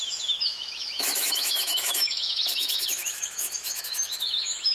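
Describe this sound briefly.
Small birds chirping and twittering throughout.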